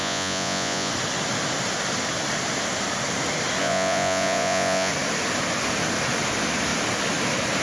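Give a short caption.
Tidal bore on the Dordogne sweeping up the river: a steady, loud rushing of churning, breaking water.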